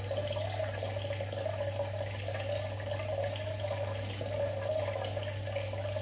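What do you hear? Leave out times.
Aquarium water trickling and dripping steadily, with a constant low hum underneath.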